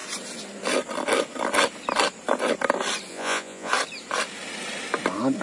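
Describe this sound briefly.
Steel hand file rasping against a cow's horn in repeated back-and-forth strokes, shaving the horn down to shape it.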